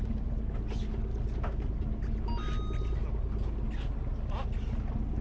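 Fishing boat's engine running steadily with a low rumble, with wind on the microphone; a brief tone sounds about halfway through.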